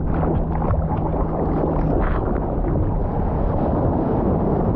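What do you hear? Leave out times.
Ocean water rushing and splashing against a surfboard and a camera held at the surface, with wind buffeting the microphone.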